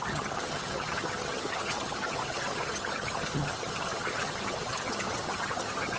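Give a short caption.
Chicken and bottle gourd curry simmering in a nonstick pan.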